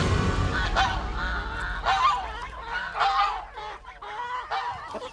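Domestic geese honking in a string of short calls, about eight of them, mixed with the flock's other fowl noises.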